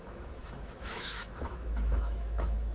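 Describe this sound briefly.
Knife slicing through raw lamb shoulder and catching on the cutting board, making short scraping and ripping strokes with a few light clicks, over a low steady hum.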